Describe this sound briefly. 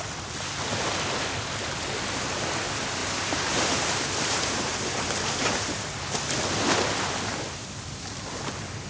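Small waves washing onto the shore, the surf swelling and fading.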